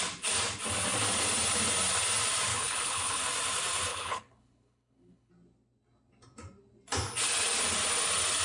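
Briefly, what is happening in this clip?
Milwaukee 18-volt cordless impact driver driving screws into a plastic car blower motor housing. A few short bursts.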